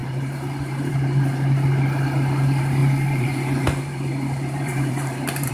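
Steady low mechanical hum with a faint fluttering whir over it, and a single sharp click about three and a half seconds in.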